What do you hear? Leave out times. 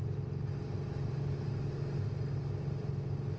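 Cessna 210's six-cylinder piston engine and propeller droning steadily, heard from inside the cockpit on a landing approach.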